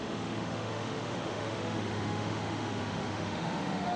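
Cab-over semi tractor's diesel engine running under heavy load as it pulls a weight-transfer sled on a dirt track, a loud, steady drone.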